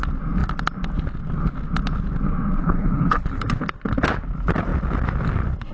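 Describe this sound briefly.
Wind and road noise from a racing bicycle at speed, a steady rush with many sharp clicks and knocks.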